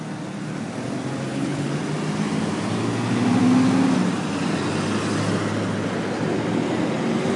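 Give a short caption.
Road traffic.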